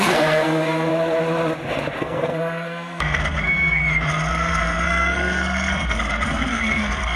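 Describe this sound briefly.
VW Polo GTI R5 rally car's turbocharged four-cylinder engine racing uphill, revving high and dropping back at each gear change.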